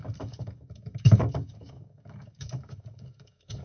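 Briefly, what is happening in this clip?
A flathead screwdriver turning a terminal screw on a GFI receptacle, with the plastic device and its wires being handled.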